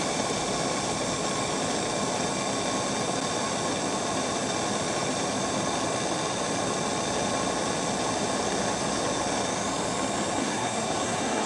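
Handheld gas blowtorch flame burning with a steady hiss while it heats a copper pipe and brass drain-off fitting for soldering.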